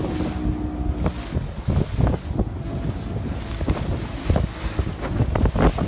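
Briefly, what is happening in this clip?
Small wooden open drift-net fishing boat running through a choppy sea, with waves slapping against the hull and spray splashing, under heavy wind buffeting the microphone.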